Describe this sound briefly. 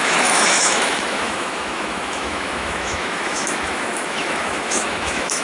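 Garden water spray pattering down on a wooden fence and plant buckets.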